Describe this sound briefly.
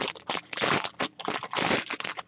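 Sealed trading-card box being slit open and its plastic and foil wrapping torn off.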